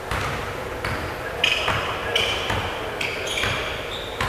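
Basketball bouncing on a gym court in a few separate thuds, with short high-pitched sneaker squeaks in between.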